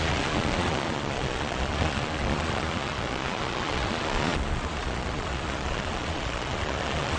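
Ocean surf washing in steadily, with wind noise on the microphone.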